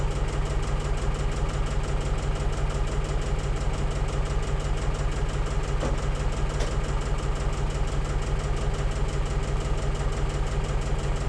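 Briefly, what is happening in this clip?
Farm machine's engine idling steadily with an even low pulse. A few short, sharp clicks sound over it.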